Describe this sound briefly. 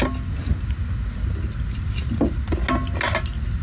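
Chunky metal bracelets and rings jangling and clinking against an aluminium pot as hands pick through boiled fish to pull out the bones. The clinks come as scattered light clicks over a low steady rumble.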